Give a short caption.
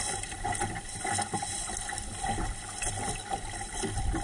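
A small home-built SCAMP sailboat moving under sail through choppy water: water splashing and rushing along the hull, with an uneven low rumble.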